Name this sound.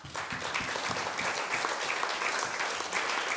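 applause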